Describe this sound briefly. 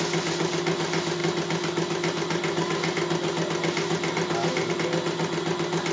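CNY E900 computerised embroidery machine stitching steadily: a fast, even needle-and-motor rhythm at a constant level.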